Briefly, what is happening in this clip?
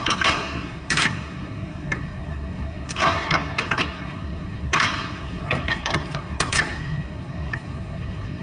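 Irregular metallic clicks and clacks of a nut driver being fitted onto and turning the build-platform leveling nuts of a Moai SLA resin printer, each nut tightened a half turn to set the platform's gap, over a steady low hum.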